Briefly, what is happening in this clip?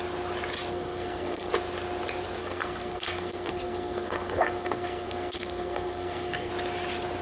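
A person chewing a mouthful of creamy fettuccine alfredo close to the microphone, with irregular small wet clicks and smacks of the mouth. A faint steady hum runs underneath.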